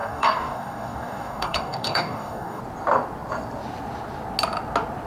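Metal spanners clinking against a CNC router's spindle and collet nut as a 12 mm end mill is clamped in the collet: a handful of sharp metallic clicks and taps, spread unevenly over several seconds.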